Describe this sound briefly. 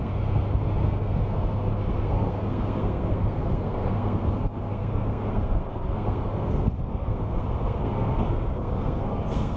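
Steady road, tyre and engine noise of a vehicle driving at about 60 km/h, with a low drone underneath.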